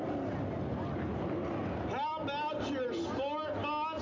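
Dirt-track sport modified race car engines running, their pitch rising and falling as the cars circle the oval. A man's voice talks over them from about halfway.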